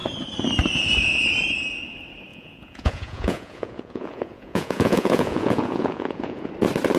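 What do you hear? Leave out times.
Daytime fireworks.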